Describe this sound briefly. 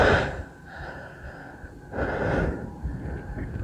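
A man's faint, heavy breathing.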